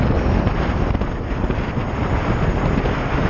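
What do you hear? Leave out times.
Wind buffeting a helmet-mounted microphone on a moving motorcycle: a steady rushing, fluttering noise, heaviest in the low end, with the bike's running noise underneath.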